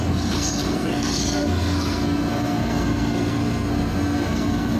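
MTR East Rail Line MLR (Metro-Cammell) electric train running at steady speed, heard from inside the car: a continuous rumble of wheels on rail with a steady hum of held tones from the running gear.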